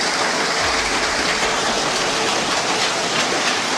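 Intense hail and rain pelting down in a storm: a loud, dense, steady hiss made of many small impacts, with a brief low rumble about a second in.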